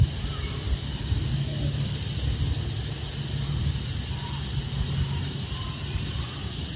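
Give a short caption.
Steady high-pitched insect chorus trilling without a break. Low rumbling wind buffets the microphone.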